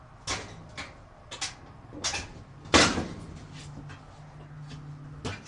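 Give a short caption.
Irregular sharp knocks and clanks, several dozen, of a White Westinghouse clothes dryer's sheet-metal cabinet parts and drum being handled and fitted back together during reassembly, over a low steady hum.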